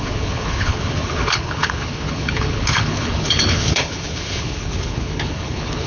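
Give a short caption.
Hand tools and small metal parts clinking and rattling as they are handled and fitted at the front of the engine during a timing-belt job, with many sharp clicks over a steady low rumble.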